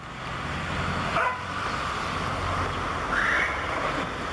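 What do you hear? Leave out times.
Airbus A321 jet airliner flying overhead.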